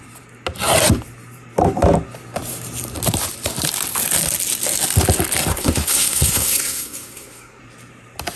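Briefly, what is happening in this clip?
Plastic shrink wrap on a trading-card blaster box being scraped at and torn open: a few sharp scrapes.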